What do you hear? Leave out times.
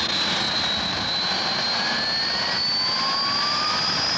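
Helicopter turbine engine spooling up: a high whine that climbs slowly and steadily in pitch over a constant rushing roar.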